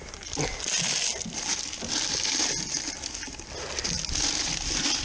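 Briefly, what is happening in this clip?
Thin plastic bags crinkling and rustling as they are scrunched and handled in a plastic bucket.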